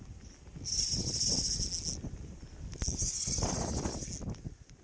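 Wind buffeting the microphone in a low rumble, with two stretches of high hiss of a second or so each, about a half and two and a half seconds in.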